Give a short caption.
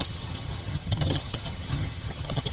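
Scissors cutting through fabric: a few faint, scattered snips and blade clicks.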